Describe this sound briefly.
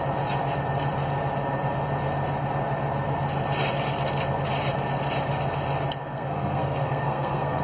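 A steady low mechanical hum.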